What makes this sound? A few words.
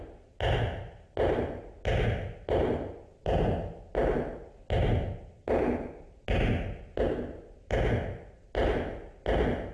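knocking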